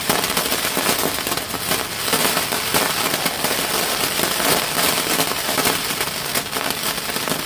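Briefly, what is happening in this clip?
A lump of white phosphorus catching fire on its own in air and burning, with a dense crackling hiss full of sharp pops.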